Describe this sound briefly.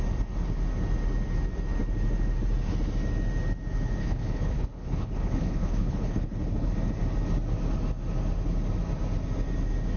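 Helicopter in steady flight, heard from inside the cabin: a loud, unbroken engine and rotor drone with a thin, steady high whine over it.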